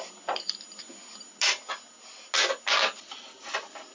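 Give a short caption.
Plywood workpieces being handled on a workbench: scattered sharp wooden knocks and clicks as parts are fitted together and set down.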